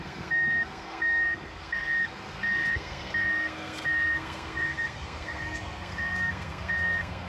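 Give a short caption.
John Deere motor grader's diesel engine running.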